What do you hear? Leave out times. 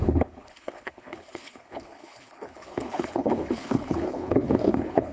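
Double-bladed kayak paddle dipping and splashing stroke after stroke, with water washing against the hull of a sit-on-top fishing kayak.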